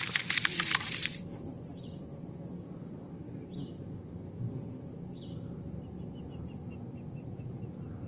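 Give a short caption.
Songbirds calling outdoors.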